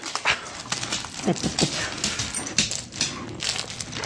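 A Dalmatian grabbing and mouthing a plush toy, a run of short rustling noises.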